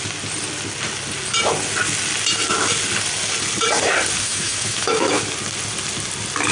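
Ivy gourd and peanut fry sizzling in oil in an open pan while a spatula stirs it, scraping through the food and along the pan every second or so.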